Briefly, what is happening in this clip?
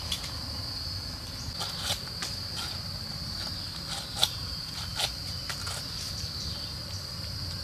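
A steady high-pitched insect drone.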